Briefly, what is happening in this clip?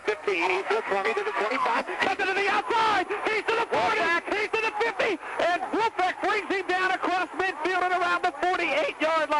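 Voices talking throughout, with no pause.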